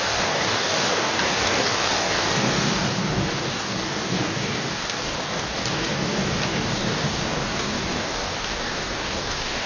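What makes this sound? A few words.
rain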